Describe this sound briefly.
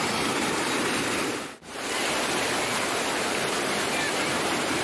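Steady rush of a waterfall pouring down terraced rock cascades into a shallow pool.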